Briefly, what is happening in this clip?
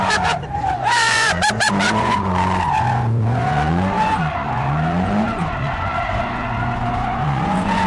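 Drift car engine revving hard, its pitch climbing and dropping over and over as the driver works the throttle through a drift, with tyres squealing, heard from inside the cabin.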